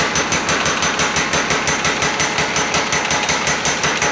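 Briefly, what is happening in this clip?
Power hammer running.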